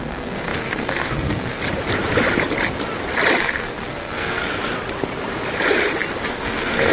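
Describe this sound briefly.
Water splashing again and again as booted feet kick at the surface while swimming on the back, over steady wind noise on the microphone.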